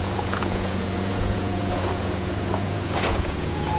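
Insects chirring steadily on one high note, over a low steady hum.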